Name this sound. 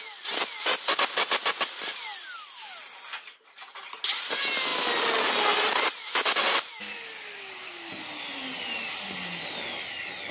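angle grinder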